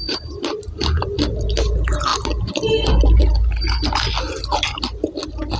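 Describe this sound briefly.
A person chewing and crunching food, with many sharp, irregular mouth clicks.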